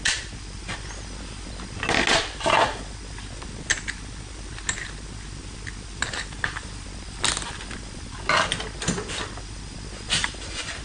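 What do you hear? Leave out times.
Scattered clicks and knocks of hand tools, screws and a laminate panel being handled on a cluttered worktable.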